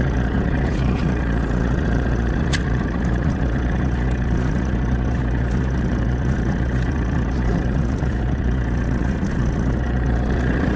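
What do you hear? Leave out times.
Outboard motor of a 16-foot Grumman boat running at a steady speed under way, an even engine hum with no change in throttle.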